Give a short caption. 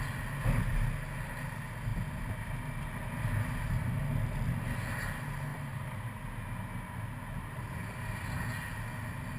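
Subaru WRX turbocharged flat-four engine running as the car drives uphill, its pitch rising and falling, over steady tyre and road noise on a wet, slushy road surface.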